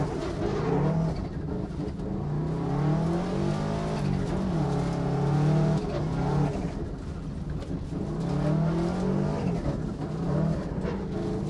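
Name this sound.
car engine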